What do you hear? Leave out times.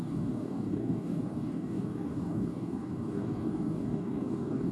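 Steady cabin noise inside a Boeing 737-700 on descent: the even drone of its CFM56-7B turbofan engines mixed with rushing airflow, heard through the fuselage.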